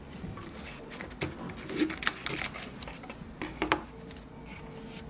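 Hands handling a smartphone battery and its cardboard box: a run of light plastic clicks, taps and rustles, the sharpest about two seconds in and again just before four seconds.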